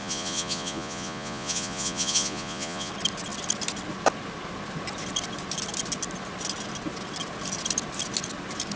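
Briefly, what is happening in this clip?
Potatoes being peeled with a metal Y-shaped peeler: quick repeated scraping strokes in runs, with short pauses between runs.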